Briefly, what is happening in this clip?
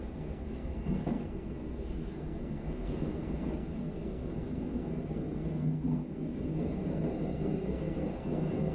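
Passenger train coaches running along the track, heard from the rear of the last car.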